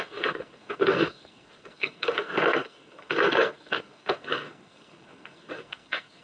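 Yarn being wrapped around and drawn across the plastic needles of a Sentro 48-needle knitting machine: irregular short rustles of yarn and handling, with a few light plastic clicks.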